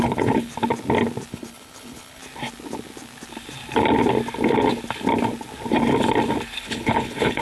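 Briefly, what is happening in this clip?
Footsteps through dry fallen leaves and twigs, with rustling of clothing and gear. They come in irregular bunches of short crackles.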